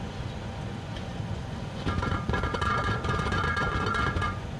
Sound effects > Objects / House appliances
Subject : A cooking pan with a lid (probably to jar some stewed fruit), bobbing as the steam goes out. Date YMD : 2025 September 08 Location : Gergueil 21410 Bourgogne-Franche-Comté Côte-d'Or France. Sennheiser MKE600 with stock windcover P48, no filter. Weather : Processing : Trimmed and normalised in Audacity.